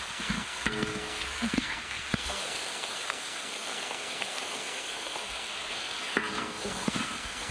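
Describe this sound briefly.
Catfish pieces with chilies and lemongrass sizzling as they are stir-fried in a large metal wok, the stirring tool scraping and turning them. The sound cuts out briefly a few times.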